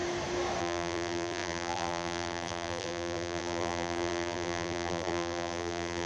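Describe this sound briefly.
Garage background: a steady machine hum holding one tone over a broad hiss.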